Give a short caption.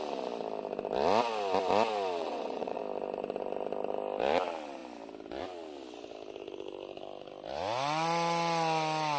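Two-stroke chainsaw revving.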